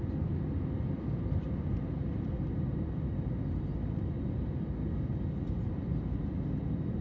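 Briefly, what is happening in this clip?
Jet airliner cabin noise in flight: a steady low rumble of engines and airflow, with a faint steady high whine above it.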